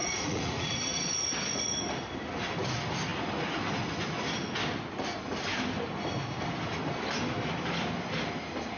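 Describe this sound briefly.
Freight train of Koki container flatcars rolling past close by, a steady clatter of wheels over the rail joints.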